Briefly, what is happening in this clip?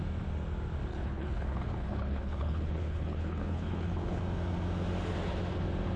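Honda ADV160 scooter's single-cylinder engine running steadily while riding.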